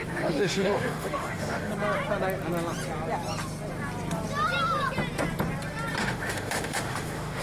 The Street, South Stoke, UK - The sweetest little coffee-making van
This is the sound of the loveliest little coffee van with generator, parked up on The Street serving delicious fresh ground coffees to the weary listeners who had been up recording sounds since 8am.